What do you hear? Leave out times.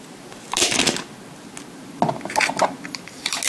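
Clear plastic packaging crinkling and clicking as it is handled: a handful of short, sharp crackles.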